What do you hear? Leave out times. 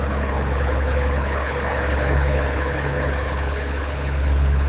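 HC85 series hybrid diesel train pulling away.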